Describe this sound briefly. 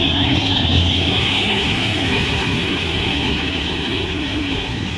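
Hitachi HID diesel-electric locomotive running light past the listener.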